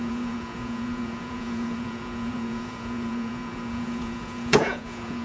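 A Latin-style machete stabbed into a cardboard box, one sharp impact about four and a half seconds in, over a steady hum.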